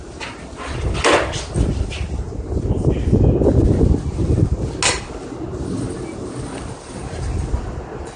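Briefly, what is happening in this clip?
Steel practice swords, a rapier against a jian, striking each other in sparring.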